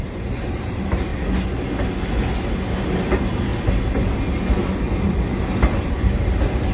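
A railroad caboose rolling slowly along a light, weed-grown track: a steady low rumble of wheels on rail, with occasional faint clicks.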